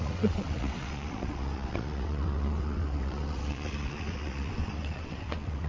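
Steady low rumble of wind and handling noise on a handheld camera's microphone, muffled by clothing rubbing against it, with a short laugh about half a second in.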